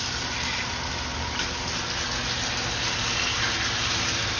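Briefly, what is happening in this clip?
Marinated chicken sizzling as it is spooned into hot oil in a cast-iron skillet.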